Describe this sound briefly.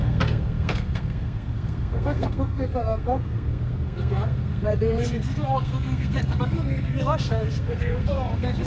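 A steady low engine drone with many sharp clicks and clinks of tools over it.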